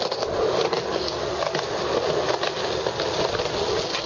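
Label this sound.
skateboard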